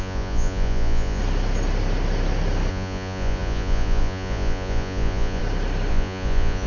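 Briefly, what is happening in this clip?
Mack AMI 12.0-litre diesel engine of a heavy dump truck running steadily at idle, heard from inside the cab as a constant low hum.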